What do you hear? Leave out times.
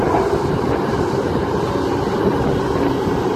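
Kobelco SK200-10 hydraulic excavator's diesel engine running steadily under load while it digs and swings, a continuous mechanical drone.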